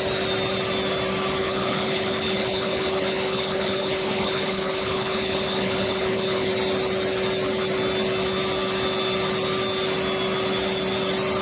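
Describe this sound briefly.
Long-handled electric drywall sander running steadily with a constant motor whine and hum, its spinning disc grinding against a textured acoustic ceiling.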